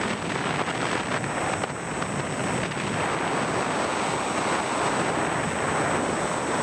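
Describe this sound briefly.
Wind rushing over the onboard camera's microphone on an FPV model aircraft in flight: a steady, dense hiss with a thin, constant high whine above it.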